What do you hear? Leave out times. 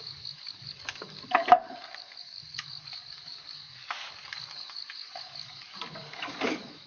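Crickets chirping in a steady, pulsing high trill.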